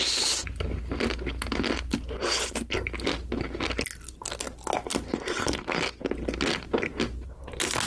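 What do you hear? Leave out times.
Close-miked biting and chewing of chocolate-coated ice cream bars: the hard chocolate shell cracks in many sharp, irregular crunches, with softer chewing and mouth sounds in between.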